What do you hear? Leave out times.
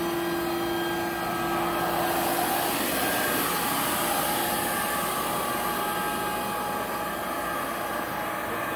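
Okamoto IGM-1E universal internal grinder running under power: a steady motor hum with several whining tones.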